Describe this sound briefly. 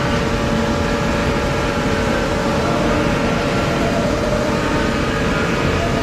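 Jyoti RDX 20 CNC vertical machining center running a program: a steady mechanical hum with several steady tones.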